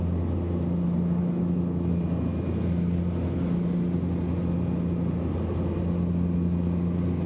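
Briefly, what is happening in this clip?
Cabin noise of a de Havilland Canada Twin Otter in flight: its two Pratt & Whitney PT6A turboprop engines and propellers drone steadily as a deep hum with a higher hum above it, over a rushing hiss.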